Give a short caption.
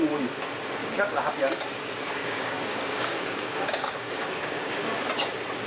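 King crab legs sizzling in a frying pan while being stirred and turned with a metal spatula and fork, which clack and scrape against the pan now and then.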